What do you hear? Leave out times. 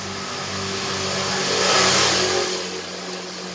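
A passing vehicle.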